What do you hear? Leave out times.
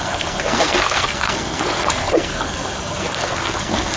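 Ultrasonic dental scaler removing heavy black tartar from teeth: its water spray and a suction tip drawing up water make a steady wet hiss, with irregular scrapes and clicks of the metal tip on the teeth.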